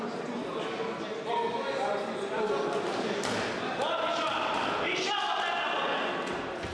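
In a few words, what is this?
crowd shouting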